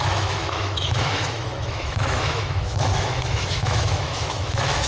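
Basketball being dribbled on a concrete court: repeated low thuds of the ball hitting the ground, roughly one a second.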